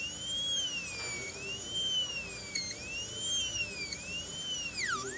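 High-speed dental handpiece whining as its diamond bur cuts dry into an acrylic practice tooth in short down-and-up strokes. The whine sags in pitch each time the bur bears on the tooth and climbs back as it is lifted, about once a second, with one deeper drop near the end.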